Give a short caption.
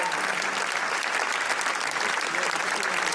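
Large audience in an auditorium applauding without a break: dense, continuous clapping with scattered voices.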